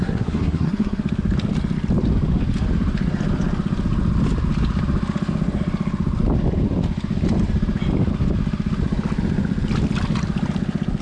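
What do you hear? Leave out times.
A small engine running steadily at an even speed, with scattered brief knocks over it.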